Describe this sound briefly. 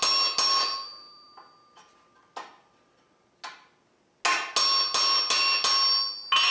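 Hand hammer striking a chisel held on a mild steel bar over an anvil, walking the chisel along a scored line to start a slit.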